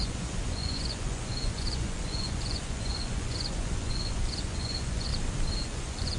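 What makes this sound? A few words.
cricket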